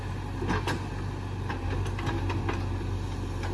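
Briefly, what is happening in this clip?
JCB 3DX backhoe loader's diesel engine running steadily under load as the backhoe arm works, with scattered sharp knocks and clanks from the bucket and boom.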